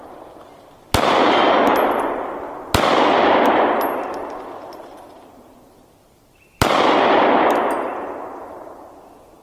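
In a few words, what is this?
pistol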